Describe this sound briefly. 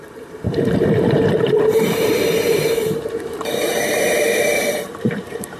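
Underwater sound of a scuba diver breathing through a regulator: several bursts of exhaled bubbles rushing past the camera housing, over a steady hum, with a few sharp clicks between.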